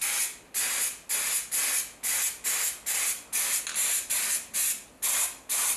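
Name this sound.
aerosol spray can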